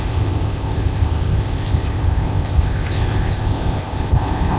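Diesel engine of heavy road-construction machinery running steadily with a low hum, growing gradually louder.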